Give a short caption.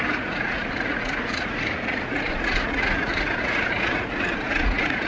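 Many northern gannets calling at once from a crowded breeding colony: a dense, steady chorus with no break.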